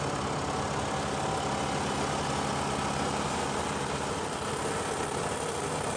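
Four-cylinder turbocharged 4105 diesel engine of a 56 kW generator set running steadily at its fixed 1500 rpm, with an even, unchanging engine note.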